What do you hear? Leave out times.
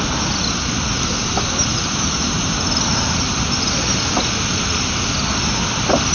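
Steady outdoor ambience of insects buzzing in grass, with light wind rumble on the microphone and a few faint short chirps.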